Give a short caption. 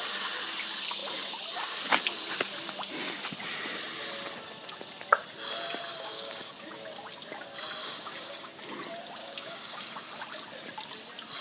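Steady trickle and splash of a small waterfall running into a backyard fish pond.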